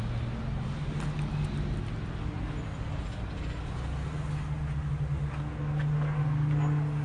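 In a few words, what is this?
car engine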